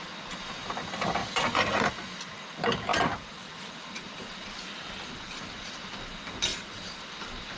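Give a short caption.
Portable camp stove burner running with a steady hiss under a pot of rice.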